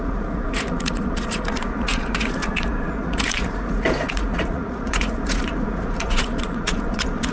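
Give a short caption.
Blue jay pecking and rummaging through black sunflower seeds and peanuts in a stone bowl feeder: irregular dry clicks and crunches of shifting seed and beak taps.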